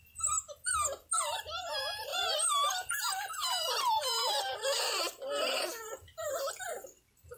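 A litter of American Pit Bull Terrier puppies whining and whimpering, many high, wavering cries overlapping, thinning out near the end.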